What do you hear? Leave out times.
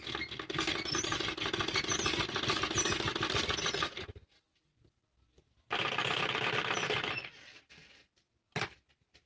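Domestic straight-stitch sewing machine running in two bursts of rapid, even needle strokes.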